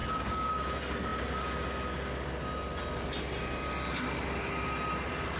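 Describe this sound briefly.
Caterpillar tracked excavator's diesel engine running steadily with a thin high whine, while brick and metal demolition debris clanks and crunches now and then.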